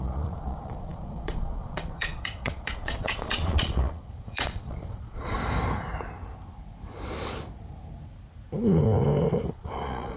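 A sleeping puppy breathing heavily with snore-like breaths. A run of quick clicks comes faster and faster about one and a half to four and a half seconds in, and a short, louder low groan follows about eight and a half seconds in.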